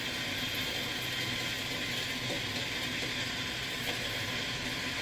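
Steady low hum with a soft hiss in a kitchen, unchanging and without distinct knocks or clinks.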